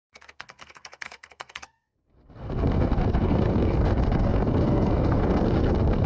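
Steady rush of wind and water from a fast-moving boat, fading in about two seconds in and then holding even. Before it comes a short, rapid run of faint clicks.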